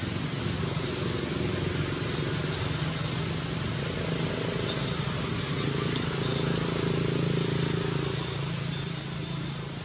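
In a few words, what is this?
engine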